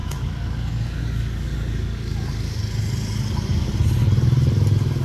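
An engine running steadily, cutting in suddenly and growing louder about four seconds in.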